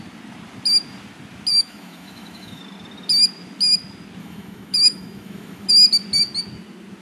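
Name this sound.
killdeer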